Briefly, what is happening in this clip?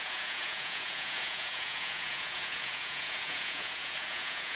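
Corn tortillas soaked in birria broth sizzling on a hot flat griddle, a steady frying hiss.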